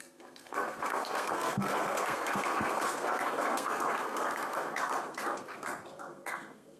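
Audience applauding: clapping starts about half a second in, runs for some six seconds and dies away.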